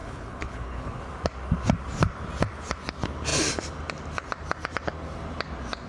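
Silicone pop-it fidget toy pressed close to a microphone: a run of irregular short pops, few at first and coming faster after about a second and a half, with a short breathy rush about halfway through.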